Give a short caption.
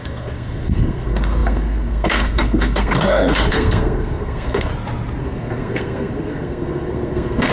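Handheld-camera walking ambience at glass entrance doors.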